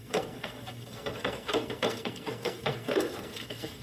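Handling sounds of a revolver being unwrapped from a yellow wrapping and lifted out of a blue plastic gun case: a string of rustles, clicks and small knocks, the sharpest about three seconds in.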